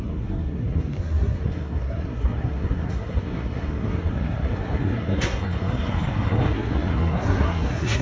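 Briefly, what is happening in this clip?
Steady low rumbling noise on a phone microphone.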